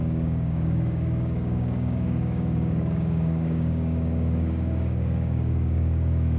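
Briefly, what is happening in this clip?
The twin piston engines and propellers of a Cessna 310D in the climb after takeoff, heard inside the cockpit.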